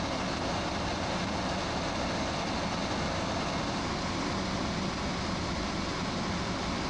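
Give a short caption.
Low engine and road rumble from a salt-spreading snowplow truck driving on a snowy highway.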